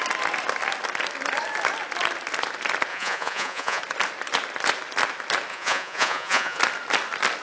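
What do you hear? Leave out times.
A large audience applauding.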